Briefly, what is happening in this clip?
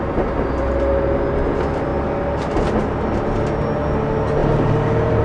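On-board running sound of a KTR8000 diesel railcar: a steady low engine drone with a tone that rises in pitch as the train gathers speed, and a few clicks of the wheels over the rails.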